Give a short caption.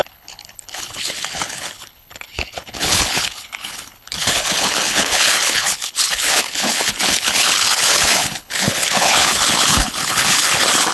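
Tissue paper rustling and crinkling as hands dig through it. It comes in bursts.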